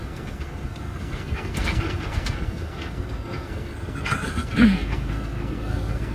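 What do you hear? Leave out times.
Inside a city bus on the move.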